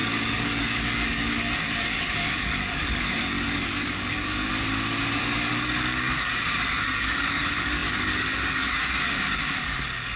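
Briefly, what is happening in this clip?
Honda CB 250 RS single-cylinder four-stroke engine under way on a twisty road, its pitch rising and falling as the throttle is rolled on and off through the bends, with wind noise on the microphone.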